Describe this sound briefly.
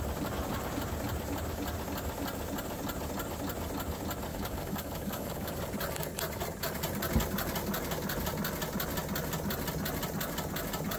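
Steam launch's small reciprocating steam engine running steadily, a fast, even mechanical clatter of pistons and valve gear.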